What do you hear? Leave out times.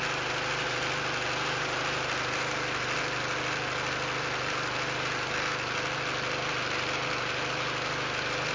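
Pressure washer running steadily, its motor hum under the hiss of the high-pressure spray blasting mud off an old Honda Fourtrax 250 four-wheeler. The tone shifts slightly a few times.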